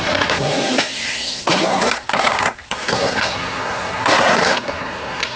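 Skateboards on concrete: wheels rolling, broken by repeated sharp clacks and knocks of boards popping and landing, with several abrupt changes from one short clip to the next.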